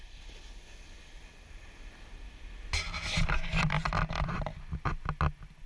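Steady low rumble of wind and surf on the beach. About three seconds in come some two seconds of loud knocks and rustling close to the microphone, thinning to a few separate clicks.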